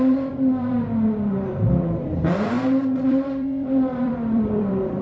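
Jaguar F-Type coupe's engine being revved while the car stands still: each rev climbs, holds high for a second or so, then drops back. One rev falls away about two seconds in, a second rev rises and falls, and a third starts at the very end.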